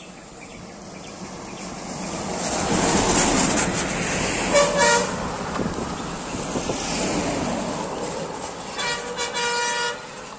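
Road vehicles passing close by, their noise swelling and then fading away, with vehicle horn toots: a brief toot about four and a half seconds in and a longer, steady horn lasting about a second near the end.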